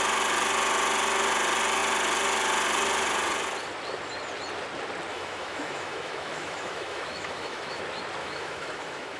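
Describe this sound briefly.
Film projector running: a steady mechanical whir with a hum of several steady tones.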